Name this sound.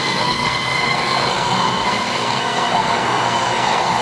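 juicer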